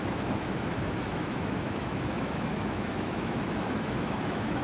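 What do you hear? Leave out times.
Steady rain falling, a loud, even hiss that never breaks or changes.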